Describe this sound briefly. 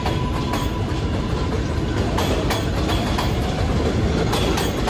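R188 subway train accelerating: its traction motors give a rising whine that levels off into a steady tone.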